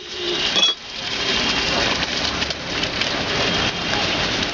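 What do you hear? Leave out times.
Eggs frying in hot oil in a metal pan, a steady sizzle.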